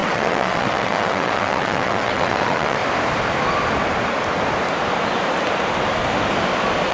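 Steady rushing of turbulent water churning in a canal lock chamber.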